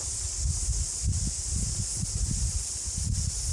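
Steady high-pitched chorus of insects, like a shrill hiss that does not change. Under it is an irregular low rumble of wind on the microphone.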